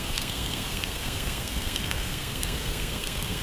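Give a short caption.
Woodland ambience picked up by a trail camera's microphone: a steady hiss over a low rumble.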